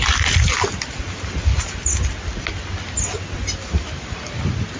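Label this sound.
rustling vegetation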